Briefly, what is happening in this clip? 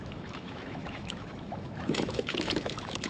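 Wind on the microphone and water lapping around a plastic fishing kayak.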